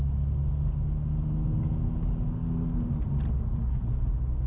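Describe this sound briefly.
Hyundai Veloster N's turbocharged 2.0-litre four-cylinder running through an aftermarket MBRP exhaust while driving, heard from inside the cabin.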